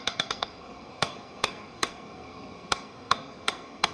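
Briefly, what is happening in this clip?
Blacksmith's hand hammer striking a red-hot steel bar on an anvil.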